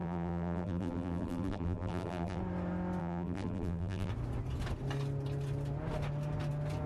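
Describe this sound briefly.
Rally car engine heard from inside the cabin, revving up and dropping back over and over as it is driven hard through the gears on a gravel forest stage. Steady road and tyre noise runs underneath, with a constant crackle of stones and gravel striking the car.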